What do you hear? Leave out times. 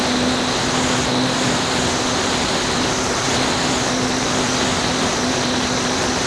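A radio-controlled airplane's motor and propeller running steadily in flight, recorded on the onboard camera under heavy wind rush over the airframe.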